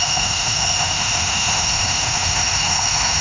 aspirin tablet dissolves in water
the sound of an aspirin tablet dissolving in water
aspirin, water, dissolves, tablet